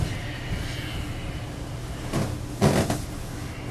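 Steady low hum of a quiet room, with two brief rustling noises about two and a half and three seconds in, the second the louder: bedclothes shifting as a person moves in bed.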